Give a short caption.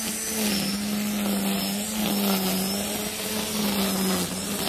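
Wild Badger Power 40V brushed cordless string trimmer running steadily as its line cuts through grass: a motor hum over the hiss of the spinning line. The pitch dips briefly several times as the line meets thicker grass.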